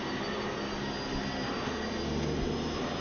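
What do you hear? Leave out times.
Bagged upright vacuum cleaner running, a steady motor noise with a thin high whine over a low hum.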